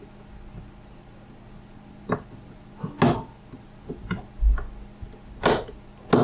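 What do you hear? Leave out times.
A series of sharp clicks and taps from a mobile phone's parts being handled and pressed back together during reassembly.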